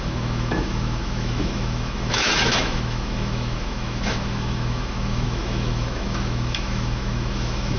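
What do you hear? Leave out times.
Kitchen handling sounds.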